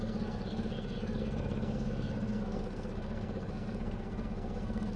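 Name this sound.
engine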